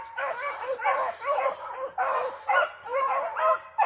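A pack of rabbit hounds baying in chorus on the trail of a rabbit, many voices overlapping in a continuous cry with short lulls.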